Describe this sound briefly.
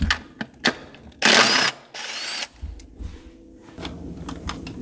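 Cordless drill/driver spinning in several short bursts, about four loud ones, as it works bolts on the engine, with quieter handling clicks between.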